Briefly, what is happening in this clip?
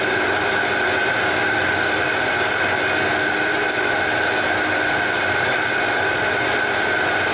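Cheese vat's motor-driven stirrer running steadily in a vat of freshly set milk, as the curd is cut and stirred for halloumi, with a steady machine hum and a high whine.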